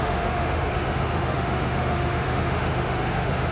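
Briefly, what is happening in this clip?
Skid-steer mini loader's engine running steadily while the machine carries a heavy load on its forks.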